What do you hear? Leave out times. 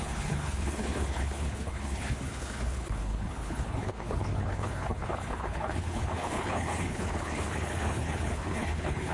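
Camper van driving on a dirt and gravel road.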